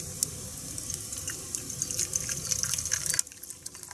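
Herbal tea poured from a glass teapot into a stainless steel cup, a stream of liquid splashing into the metal. The sound drops off sharply about three and a half seconds in.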